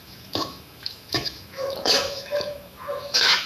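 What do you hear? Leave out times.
A perforated metal slotted spoon mashing soft cooked potato and garlic in a ceramic bowl: irregular wet squishing strokes with sharp clinks of metal against the bowl.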